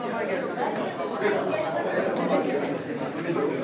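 Several people talking at once in overlapping, indistinct chatter.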